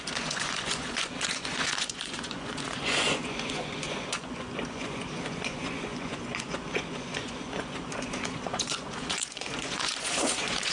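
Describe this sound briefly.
Close-miked chewing and mouth smacking on a toast sandwich, with a paper wrapper crinkling and being crumpled in the hands.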